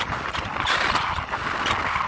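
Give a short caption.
Road and wind noise from a vehicle moving along a highway.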